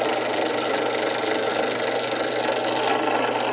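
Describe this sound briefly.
Benchtop drill press running steadily, its bit boring small side-dot holes into the edge of a guitar neck's fingerboard.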